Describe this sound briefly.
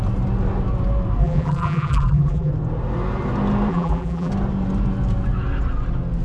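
Opel Astra OPC's four-cylinder engine working hard on track.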